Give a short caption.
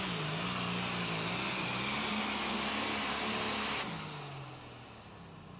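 Turbocharged diesel engine of a John Deere limited pro stock pulling tractor running flat out under the load of the pulling sled, with a high turbo whistle over it and the engine speed wavering up and down.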